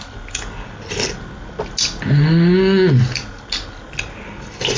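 A person eating: chewing and mouth sounds with several sharp clicks. About two seconds in comes one hummed note of about a second.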